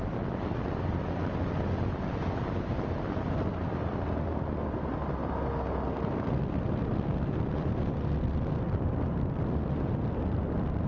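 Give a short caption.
Steady rush of wind over a fixed-wing FPV model plane's airframe and onboard camera microphone as it glides down with its motor throttled back.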